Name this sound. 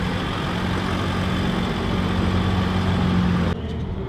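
van engine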